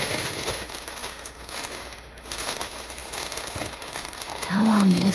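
Plastic packaging bag crinkling and rustling as it is handled and opened, in irregular bursts. A brief wordless vocal sound comes near the end.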